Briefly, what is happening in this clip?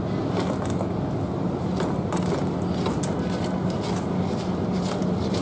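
Cooked freshwater crabs and sauce slide from a metal pot onto a large aluminium tray, with scattered sharp clicks and scrapes of shells and pot on metal, over a steady low hum.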